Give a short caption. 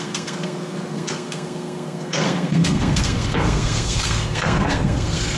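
A sheet of drywall being handled and pushed into place against steel stud framing.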